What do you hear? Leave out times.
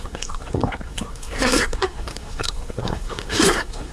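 Close-miked eating: chewing and wet mouth sounds from spoonfuls of a minced, rice-like dish.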